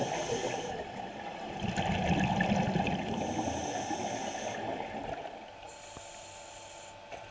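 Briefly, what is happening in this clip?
Scuba divers breathing through their regulators, heard underwater.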